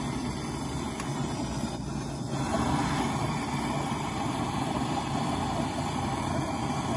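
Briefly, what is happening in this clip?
Gas brazing torch flame burning with a steady rush while brazing the refrigerator compressor's copper process tube shut, sealing the refrigerant circuit.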